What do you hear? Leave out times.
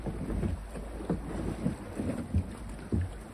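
Shallow river water running over stones, with wind on the microphone and repeated low knocks, thumps and splashes as a plastic kayak is pulled through the shallows by someone wading beside it, its hull bumping on the rocky bottom.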